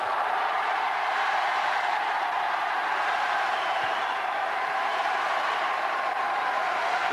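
Studio audience applauding steadily, a sustained round of clapping that sets an applause meter, called 'un bel applaudissement'.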